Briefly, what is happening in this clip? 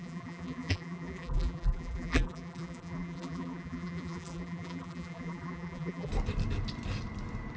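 Wet kitchen handling sounds from butchering a softshell turtle: squishing and dripping with scattered knocks.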